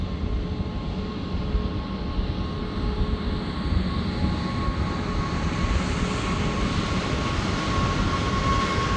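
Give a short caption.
Aer Lingus Airbus A321neo taking off: its twin turbofan engines spool up to takeoff thrust, and a whine of fan tones grows loud and slides down in pitch as the jet rolls past.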